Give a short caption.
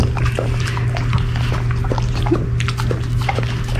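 A dog licking and chewing food off a plate: many soft, wet tongue smacks and clicks, scattered unevenly.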